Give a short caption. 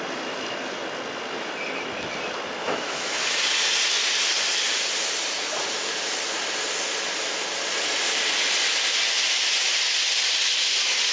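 A locomotive turntable carrying a class 50 steam locomotive turns with a steady mechanical rumble.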